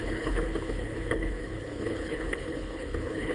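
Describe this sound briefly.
Inflatable motorboat's engine running steadily underway, with water rushing and splashing against the hull.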